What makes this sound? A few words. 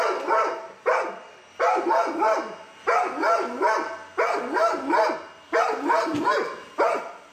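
dog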